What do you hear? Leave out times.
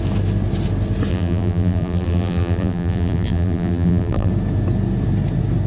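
Steady low machine hum.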